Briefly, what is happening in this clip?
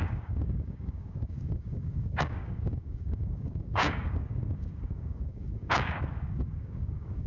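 Heavy weapons firing on a live-fire range.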